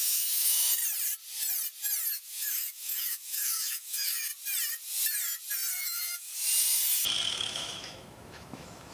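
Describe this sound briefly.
Angle grinder cutting through a steel car fender, its whine wavering up and down in pitch as the wheel loads in the cut.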